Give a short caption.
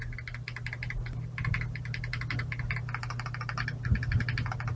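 Continuous typing test on two keyboards.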